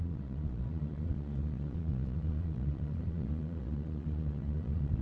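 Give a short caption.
Shanghai Transrapid maglev train in motion, heard from inside the passenger cabin: a steady low rumble with a faint constant high hum above it.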